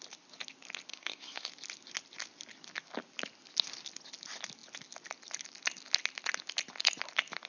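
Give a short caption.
Domestic cat eating moist homemade tuna cake: rapid, continuous chewing, smacking and licking.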